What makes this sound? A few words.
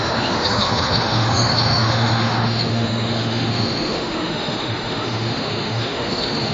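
crickets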